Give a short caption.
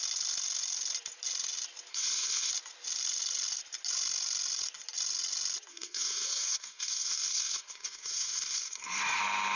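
Tap water runs and splashes into a container holding the knife parts.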